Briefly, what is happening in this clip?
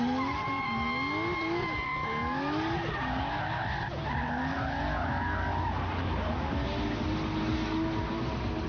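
Drift cars on track: engines revving up and down in quick repeated swells as the throttle is worked through the slide.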